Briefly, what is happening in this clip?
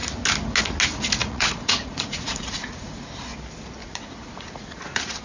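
Tarot cards being shuffled by hand.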